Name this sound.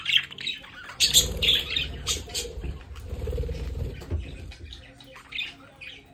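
budgerigar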